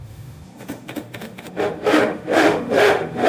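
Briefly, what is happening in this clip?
Carved wooden wheels of a wooden model car chassis rolling back and forth on a tabletop: a few light clicks.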